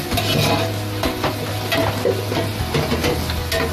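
Metal spoon stirring in a metal pot, clinking against its sides and bottom about two to three times a second. Underneath is the light sizzle of onions and tomatoes frying in ghee.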